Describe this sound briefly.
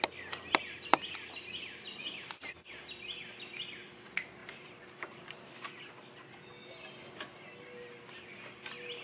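Bluebirds chirping.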